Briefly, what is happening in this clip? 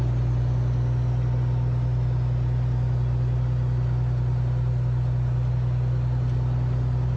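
Semi truck's diesel engine droning steadily, heard from inside the cab while driving at highway speed.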